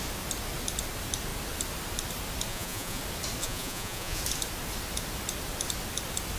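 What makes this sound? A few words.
computer mouse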